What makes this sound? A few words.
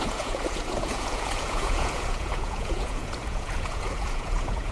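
sea water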